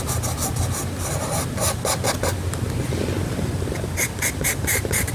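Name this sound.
pencil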